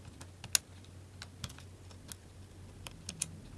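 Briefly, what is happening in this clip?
Light clicks and taps of small tools and phone parts.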